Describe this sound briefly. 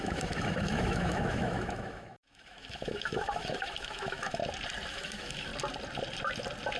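Underwater ambience picked up by a diver's camera: a steady watery wash dotted with clicks and crackles.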